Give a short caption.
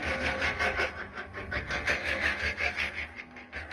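A rough, rasping grinding noise, like a tool working against a material, with very fast fine strokes over a steady low hum.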